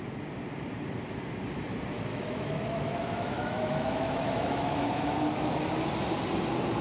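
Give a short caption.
Sendai Subway Namboku Line 1000-series train pulling out and accelerating past. The traction motors' whine rises steadily in pitch as it gathers speed and is loudest as the cars go by.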